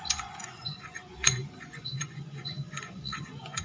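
A few light, scattered metal clicks and ticks as a scooter's CVT centrifugal clutch assembly is handled and a metal rod is worked against its clutch shoes, over a low background hum.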